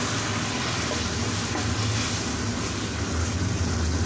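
Minced mutton sizzling in hot oil in a steel pan while being stirred with a wooden spatula, with freshly added liquid ginger-garlic paste being mixed in. A few sharp knocks of the spatula against the pan near the end.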